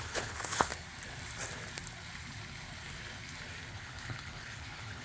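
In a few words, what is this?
fountain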